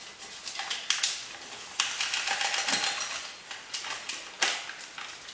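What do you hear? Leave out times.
Ration food packets crinkling and rustling as they are handled.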